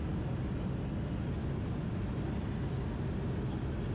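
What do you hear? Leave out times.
Steady roar of a light aircraft's engine and propeller, heard from inside the cabin during the climb.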